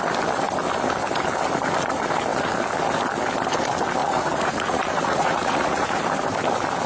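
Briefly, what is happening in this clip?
Oil sizzling and bubbling steadily in a frying pan, a constant dense crackle.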